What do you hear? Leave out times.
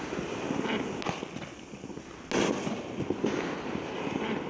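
A 500-gram consumer fireworks cake (Megabanger 'Torment', 23 shots) firing aerial shells that burst overhead.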